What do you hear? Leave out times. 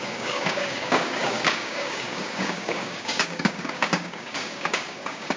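Belt conveyors of a quicklime sorting line running loaded with lime lumps: a steady mechanical clatter with many sharp clicks and knocks from the lumps and rollers.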